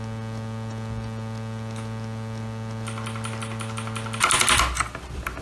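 A steady electrical hum that stops near the end, when a quick burst of loud clicks comes in: keystrokes on a mechanical keyboard with clicky Outemu Blue switches, followed by a few fainter clicks.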